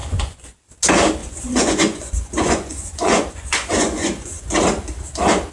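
Wooden combination dial of a homemade wooden safe turned by hand, with wood rubbing on wood. One sharp knock comes about half a second in, then a rubbing stroke roughly every two-thirds of a second as the dial is worked.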